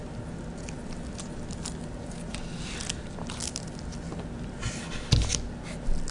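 A pomegranate being torn apart by hand, its leathery husk and pith splitting and the seeds prised loose: faint, scattered crackling and tearing, with a couple of louder knocks about five and a half seconds in.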